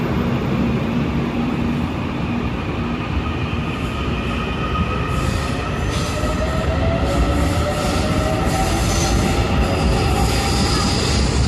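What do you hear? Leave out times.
Hyundai Rotem EMU900 electric multiple unit accelerating away from a station. Its traction motors give a whine that rises in pitch as it gathers speed, over heavy wheel-on-rail noise.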